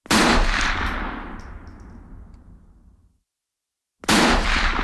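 Two single gunshots about four seconds apart, each a sharp bang that dies away in a long echo over a few seconds.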